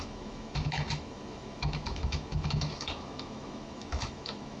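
Typing on a computer keyboard: faint, irregular runs of key clicks with short pauses between them.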